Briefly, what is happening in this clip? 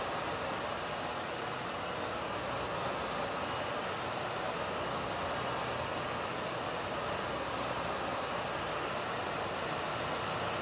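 Vorwerk VB100 vacuum cleaner switched on.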